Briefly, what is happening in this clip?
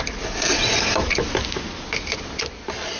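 Irregular metal clicks, taps and scraping as a steel pin punch and the HW80 air rifle's steel compression tube are handled in a spring compressor.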